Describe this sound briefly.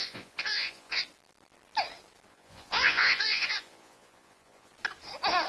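A baby laughing hard in repeated bouts of high-pitched laughter, each bout a run of quick rising and falling hoots.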